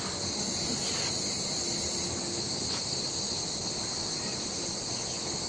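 Cicadas in the trees droning steadily, one continuous high-pitched buzz.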